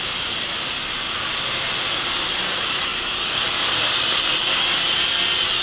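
Small quadcopter drone's propellers whirring in flight, a steady high hiss-like buzz that slowly grows louder.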